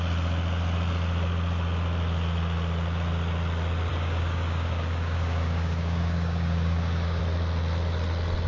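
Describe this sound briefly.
Ford 8000 tractor's six-cylinder diesel engine running steadily under load as it pulls a five-furrow plough through the soil.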